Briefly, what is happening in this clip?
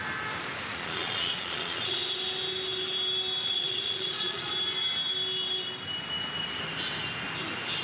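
Heavy rain and traffic splashing through floodwater, a steady dense hiss.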